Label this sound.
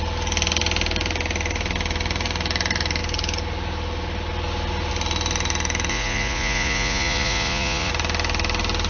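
engraving tool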